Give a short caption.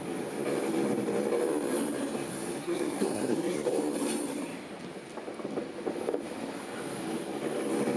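TGV Lyria double-deck high-speed train pulling out of the station and rolling slowly past: a continuous rumble and clatter of wheels on rail, with high-pitched wheel squeal in places.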